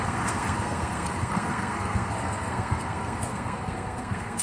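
Cabin noise of an Airbus A320-family airliner rolling on the ground: steady jet engine hum over a low rumble from the wheels on the pavement. A short sharp click sounds near the end.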